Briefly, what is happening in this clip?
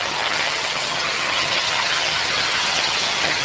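Raw boneless chicken thigh pieces sizzling steadily in hot desi ghee in a large aluminium pot, turned with a wooden spatula.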